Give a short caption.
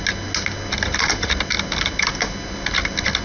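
Typing on a computer keyboard.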